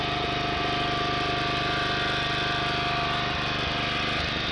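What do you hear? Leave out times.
John Deere 14SE walk-behind mower engine running.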